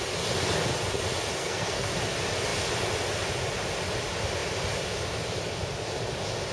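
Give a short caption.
Heavy storm surf in strong wind: rough seas surging and breaking against a harbour breakwater, a steady rushing noise, with wind rumbling on the microphone.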